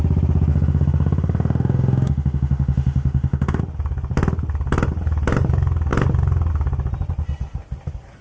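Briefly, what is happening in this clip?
Royal Enfield Classic 350 BS6's single-cylinder engine running through an aftermarket double-barrel MS Racer exhaust, revved up and down with several sharp cracks along the way.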